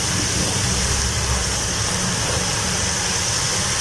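Batter-coated okra (bhindi) deep-frying in hot oil in a kadai: a steady sizzle.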